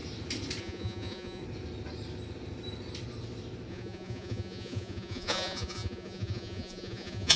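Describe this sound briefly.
A metal utensil clinking against a bowl as flour-coated chicken pieces are tossed in it.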